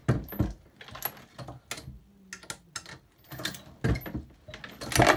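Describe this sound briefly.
Fired 6.5 Creedmoor brass cases being deprimed in a single-stage reloading press with a Lee decapping die: a string of small metallic clicks and clinks.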